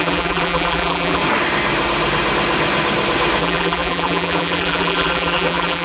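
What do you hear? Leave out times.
Vertical belt sander running with a steady motor hum, while the steel of a chainsaw bar is ground against the moving abrasive belt.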